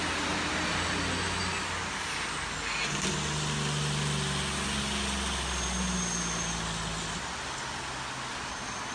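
Road traffic from the street below, with a large vehicle's engine running low and steady; it grows stronger about a third of the way in and fades away near the end.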